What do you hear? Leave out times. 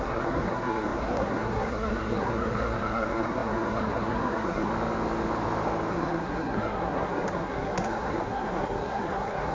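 Motor scooter engine running at a steady cruise, heard from the rider's seat, with wind and road noise over it.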